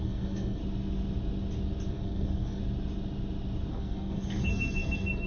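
Interior running hum and rumble of an MTR Light Rail Phase I car as it draws up and stops at a platform. About four and a half seconds in there is a short hiss of air, then a steady high beep starts, the door signal as the doors are about to open.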